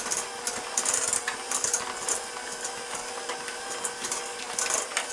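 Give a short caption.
Electric hand mixer running steadily, its twin beaters creaming softened butter and sugar in a stainless steel bowl. The motor holds one steady hum, with irregular clicks and scrapes as the beaters knock against the sides of the bowl.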